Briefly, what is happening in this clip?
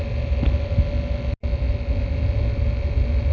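Small motorized display turntable running.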